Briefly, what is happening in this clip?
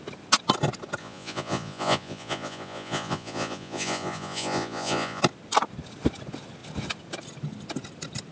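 Small parts and hardware being handled: scattered light clicks and clinks with some rustling.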